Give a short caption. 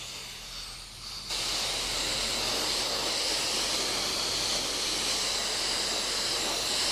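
Self-serve car wash pressure-washer wand on the rinse setting, blasting a steady hiss of water onto a dirt bike and the wet concrete floor.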